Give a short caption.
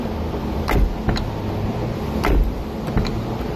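Minivan exterior door handle and door latch being worked repeatedly: sharp latch clicks and clacks.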